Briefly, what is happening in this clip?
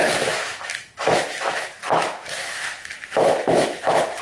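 Hands squeezing and kneading crumbly tapioca-starch dough in a plastic bowl: irregular squishing and rubbing, with a few sharper thumps.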